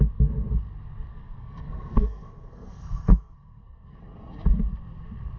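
Motocross bike engine idling at a standstill, with a steady low rumble. Four sharp knocks and clunks from the bike being handled, the loudest about three seconds in.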